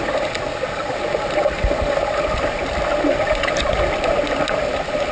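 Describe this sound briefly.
Muffled underwater ambience picked up through a GoPro's waterproof housing.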